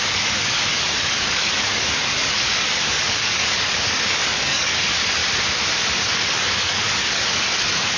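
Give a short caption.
Waterfall rushing steadily over rock.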